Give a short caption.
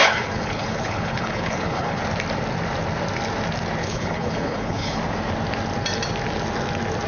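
Lamb saddles sizzling in foaming butter in a cast-iron pan while being spoon-basted.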